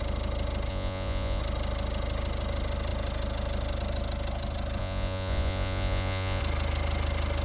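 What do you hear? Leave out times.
Citroën C3 Picasso's 1.6 HDi four-cylinder turbodiesel idling steadily, running after a timing belt replacement.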